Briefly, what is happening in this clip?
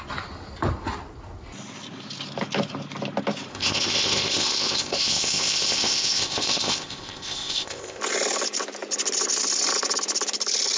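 Soft wire brush scrubbed back and forth over the head of a 1950s fireman's axe to clean off rust, a fast run of rasping strokes with a few short pauses.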